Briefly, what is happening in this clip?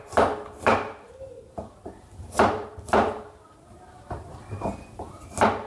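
Cleaver chopping shallots and garlic on a wooden cutting board: sharp knocks of the blade striking the board, often two in quick succession, in irregular groups with short pauses between.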